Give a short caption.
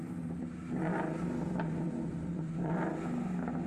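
Ford Mustang's engine running through an aftermarket Ross muffler, revved in several blips over a steady rumbling idle; the exhaust note is loud.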